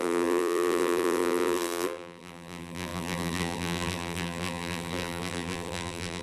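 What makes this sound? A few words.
steam whistle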